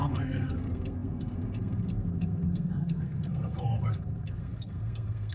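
Steady engine and road drone inside a minivan's cabin while it drives along a town road.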